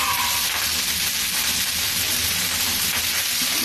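A steady hiss with faint crackles running under the scene.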